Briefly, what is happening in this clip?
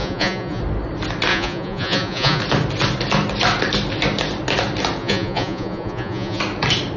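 A deck of tarot cards being shuffled by hand: quick runs of light flicking clicks, broken by a few short pauses.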